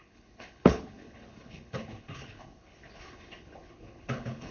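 A few light clicks and knocks of a hot sauce bottle and dishes on a kitchen counter as hot sauce is shaken over a bowl, with one sharp knock just under a second in.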